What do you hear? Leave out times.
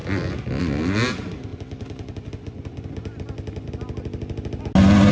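Enduro dirt bike engine revving hard in repeated bursts, rising and falling, as it is forced up a steep climb under heavy load.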